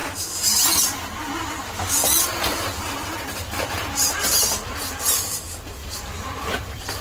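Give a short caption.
Radio-controlled scale crawler climbing a ramp of wooden sticks: a quiet electric motor and gear whine.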